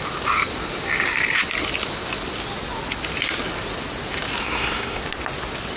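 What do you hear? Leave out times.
Steady high-pitched drone of forest insects, with scattered short splashes, knocks and taps of hands handling things on a wet rock at a stream's edge.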